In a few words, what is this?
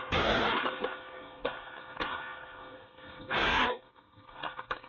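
shotgun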